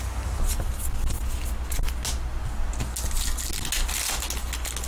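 Trading cards flipped and slid against each other, then a foil trading-card pack wrapper crinkling as it is torn open, loudest about four seconds in.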